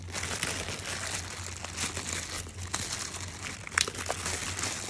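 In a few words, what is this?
plastic wrap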